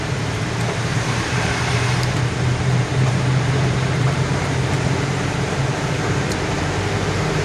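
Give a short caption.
Truck's diesel engine running steadily with road and wind noise inside the cab while driving on the highway.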